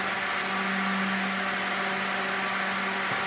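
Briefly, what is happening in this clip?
Electric forklift's hydraulic lift motor running with a steady hum as the mast handles a pallet on a high rack.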